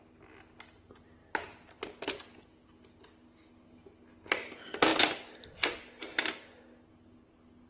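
Sharp plastic clicks and knocks as the brush cover on the underside of a Vorwerk Kobold VR300 robot vacuum is unlatched and lifted off: a few light clicks about a second in, then a louder cluster between about four and six seconds in.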